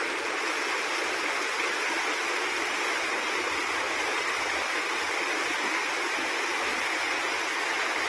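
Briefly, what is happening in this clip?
A small stream of water cascading over rocks, a steady, even rush and splash.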